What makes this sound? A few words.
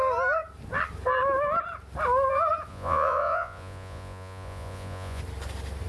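tune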